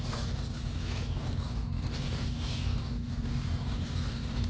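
Steady low drone of a boat engine running on the river, with wind buffeting the microphone. The plastic bait bag crinkles as hands knead the bait inside it.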